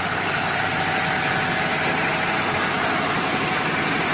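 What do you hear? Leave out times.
Pickup truck engine running steadily.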